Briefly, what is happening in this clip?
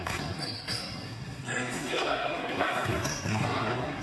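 Live sound of an indoor basketball game: a basketball bouncing on a hardwood gym floor among players' indistinct shouts and calls, echoing in a large hall.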